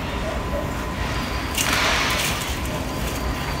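A hand spreading and levelling loose soil and leaf-compost mix in a drum planter: a faint rustle that swells for about a second around two seconds in.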